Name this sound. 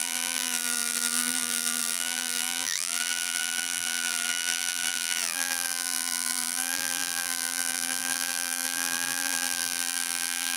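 angle grinder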